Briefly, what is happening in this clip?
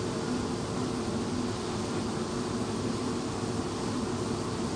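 Industrial machinery running steadily: an electric motor and gearbox drive give a loud, even hum with a constant tone over a steady rushing noise.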